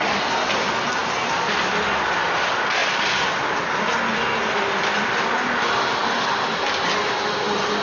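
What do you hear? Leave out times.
Road traffic.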